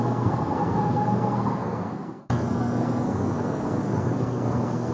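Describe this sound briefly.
Shanghai Metro Line 1 train running: a steady rumble of wheels and rail noise with a low hum.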